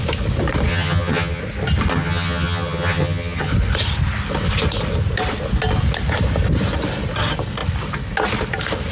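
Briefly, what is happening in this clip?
Chunks of marinated goat meat frying in a metal wok, stirred with a wooden spatula: irregular scrapes and knocks of the spatula against the wok over a steady sizzle.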